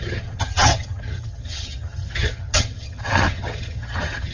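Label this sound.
rooster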